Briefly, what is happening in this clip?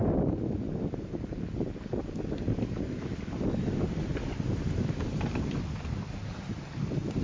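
Wind buffeting the microphone of a camera carried on a moving bicycle.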